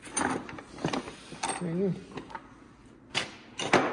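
Hand tools knocking and clinking together as someone rummages through a rolling tool cart, several separate sharp clanks spread across the few seconds.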